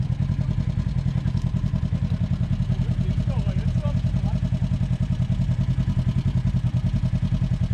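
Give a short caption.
Polaris RZR 1000 side-by-side's engine idling steadily.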